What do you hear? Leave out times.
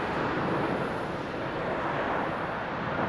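Airbus A330-343 jet airliner with Rolls-Royce Trent 700 engines landing and rolling out along the runway.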